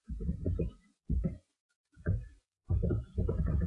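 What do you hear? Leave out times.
Computer keyboard being typed on: bursts of keystroke clicks with short pauses between them.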